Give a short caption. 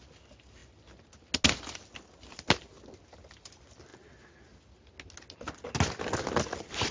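Dry fallen leaves rustling and crackling as someone moves through the leaf litter and handles plants.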